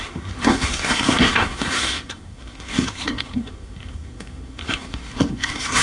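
A rolled paper poster being unrolled and handled, the stiff paper crinkling and rustling in several short spells, quieter through the middle.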